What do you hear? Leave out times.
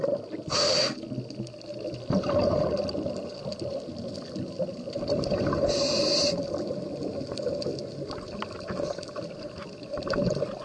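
Scuba diver breathing through a regulator, heard underwater.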